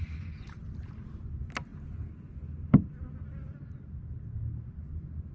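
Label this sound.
insect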